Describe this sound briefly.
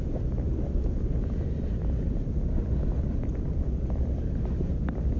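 Storm wind buffeting the microphone in a blizzard: a loud, steady, low rumble.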